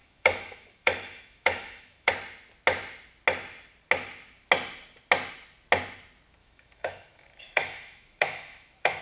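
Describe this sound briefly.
Steady hammer blows on the cast-iron drill press, driving out a stuck pin.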